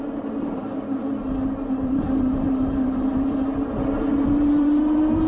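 Retrospec Valen Rev+ e-bike's 750 W motor whining steadily under full throttle on a steep climb, its pitch dipping slightly and then rising toward the end. A low rumble runs underneath.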